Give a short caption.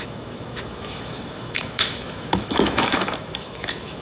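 Craft supplies being handled on a work table.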